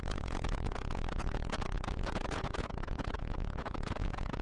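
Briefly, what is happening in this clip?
Tornado winds blowing at full force, a loud, unbroken noise with a heavy low rumble. Many short cracks and knocks run all through it, from flying debris.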